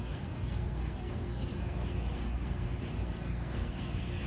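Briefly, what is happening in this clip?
Scattered faint bird chirps and calls over a steady low outdoor rumble with a faint hum.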